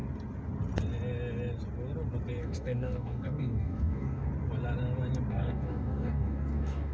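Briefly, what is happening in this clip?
Steady low rumble of a car's engine and tyres heard from inside the cabin while driving.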